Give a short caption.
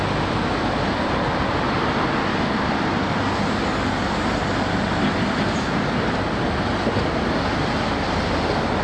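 Heavy diesel machinery running steadily: a continuous, even rumble with no distinct knocks or pauses.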